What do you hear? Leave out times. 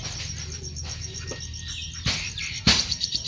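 Chickens in the background.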